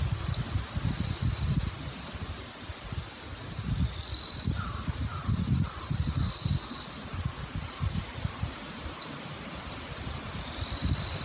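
Outdoor ambience: wind buffets the microphone in irregular low rumbles over a steady high-pitched hiss. About four and a half seconds in, a bird calls about five times in quick succession, each call short and falling.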